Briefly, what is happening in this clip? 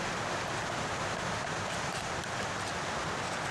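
A metal spoon scraping and clicking against a camping pot and plastic packaging crinkling as cottage cheese and flour are mixed for cheesecakes.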